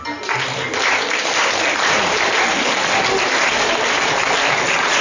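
Audience applauding, starting about half a second in and keeping up a steady level.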